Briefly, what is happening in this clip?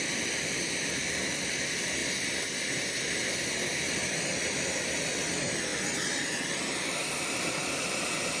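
Oxy-acetylene brazing torch flame burning with a steady hiss as it heats a crimped copper refrigerant line to braze it shut.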